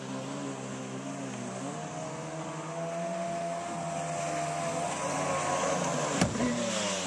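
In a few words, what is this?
jet ski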